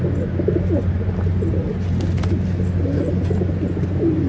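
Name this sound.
pigeon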